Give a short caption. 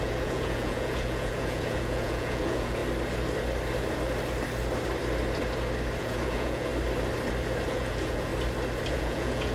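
Steady mechanical hum with a hiss, like a fan or appliance running, with a few faint knocks.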